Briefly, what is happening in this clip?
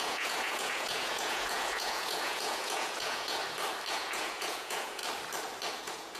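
Concert audience applauding.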